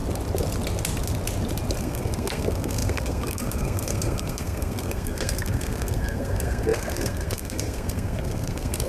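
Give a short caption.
Steady bubbling of a cauldron over a crackling fire, with scattered sharp crackles throughout.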